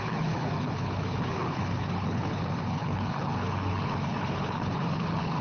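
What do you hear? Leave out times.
Zlín Z-50 aerobatic planes' six-cylinder Lycoming piston engines running at low taxi power, propellers turning, with a steady drone.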